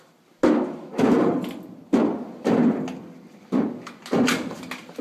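A run of sharp knocks and bangs at a washing machine as laundry is loaded into it and the machine's lid and cabinet are handled, about eight irregular hits over four seconds, each with a short ring.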